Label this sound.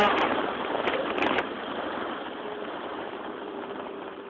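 scooter engine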